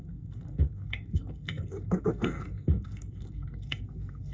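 Knife and fork cutting a steak on a plate, with scattered clicks and scrapes of the cutlery against the plate and two duller knocks, at about one second and two and a half seconds in. Quiet chewing sounds mix in.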